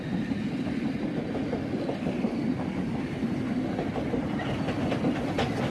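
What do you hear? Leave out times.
Heritage passenger carriages of a steam-hauled train rolling past.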